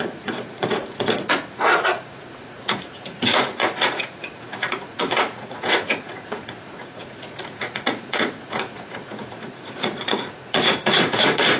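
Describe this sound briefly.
Small irregular clicks and rattles of mounting nuts with plastic washers being hand-threaded onto the spring-loaded studs of a CPU water block.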